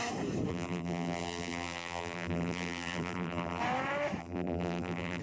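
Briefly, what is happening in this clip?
A drift car's engine revving hard, its pitch rising and falling again and again as the throttle is worked, with tyre squeal from the rear tyres sliding and smoking.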